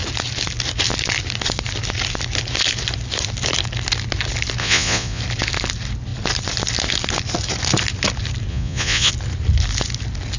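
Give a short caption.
A hornbill calling.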